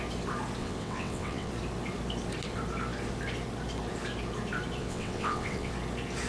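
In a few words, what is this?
scalpel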